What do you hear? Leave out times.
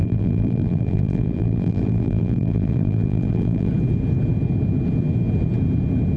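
Steady rumble of an Airbus A340-600 on approach with flaps extended, heard inside the cabin over the wing: airflow and its four Rolls-Royce Trent 556 engines, with a faint steady high whine over the rumble.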